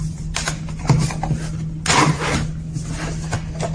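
Light handling of wooden pieces on a workbench: a few soft wood-on-wood knocks and a short scrape about two seconds in as the pieces are moved and set in place.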